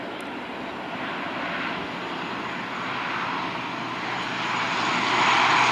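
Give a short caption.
U.S. Coast Guard HC-27J Spartan's twin turboprop engines and propellers on landing approach.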